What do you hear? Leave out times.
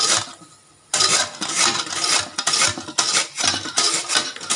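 A raw potato is sliced on the slicing blade of a stainless-steel box grater, with repeated rasping strokes against the metal.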